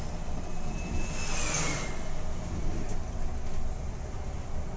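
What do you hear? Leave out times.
Volvo B11R coach's rear-mounted diesel engine and road noise heard from inside the driver's cabin at highway speed.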